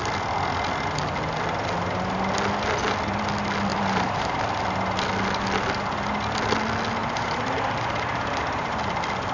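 Steady road-traffic rumble with a low engine hum that rises gently and fades away about seven and a half seconds in.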